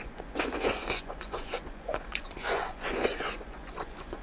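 Close-miked wet eating sounds: soft sheep brain in chili sauce being chewed and sucked. There are two longer bursts of squelching, about half a second in and about three seconds in, between small clicks of the mouth.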